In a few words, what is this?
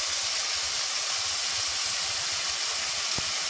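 frying food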